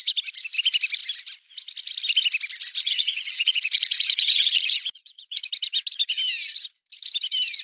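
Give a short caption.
A flock of whistling ducks (belibis) calling together: many high, falling whistles overlapping almost without pause.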